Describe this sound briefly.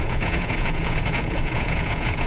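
Steady road and wind noise of a Honda Gold Wing motorcycle and its towed trailer cruising at road speed.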